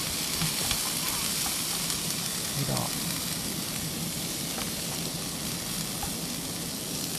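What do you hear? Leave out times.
Vegetables and pork sizzling steadily as they stir-fry in a frying pan over a portable gas stove, with chopsticks stirring and turning them.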